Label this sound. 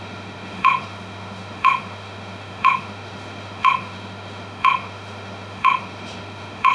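metronome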